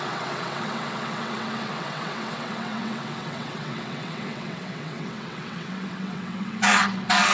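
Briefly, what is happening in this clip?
Fire engines running steadily at a house fire.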